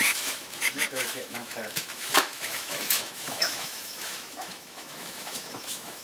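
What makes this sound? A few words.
cardboard box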